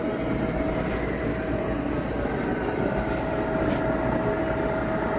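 Steady outdoor storm ambience: a low rumble with a faint steady hum held throughout, with no distinct events.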